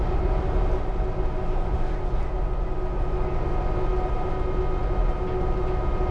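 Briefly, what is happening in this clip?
Interior ride noise of a 2013 New Flyer D60LFR articulated diesel bus on the move.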